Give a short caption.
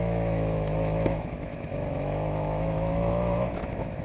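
Tomos Automatic moped's 49 cc two-stroke single-cylinder engine accelerating.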